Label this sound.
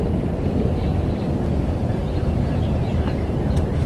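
outdoor ambience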